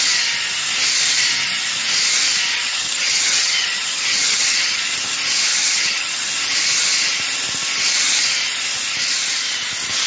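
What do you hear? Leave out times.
Angle grinder with a sanding disc working the flat of a steel sword blade cut from a motorcycle brake disc.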